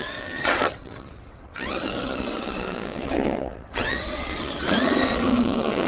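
Traxxas E-Revo 2 RC monster truck's electric motor whining up in pitch with each burst of throttle, mixed with the rush of its tyres on asphalt. It accelerates about four times, with a quieter lull about one and a half seconds in.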